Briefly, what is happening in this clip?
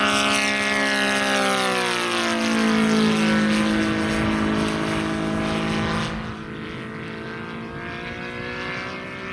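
Saito 60cc three-cylinder four-stroke radial gas engine of a large RC P-47 Thunderbolt model, running in flight as the plane makes low passes.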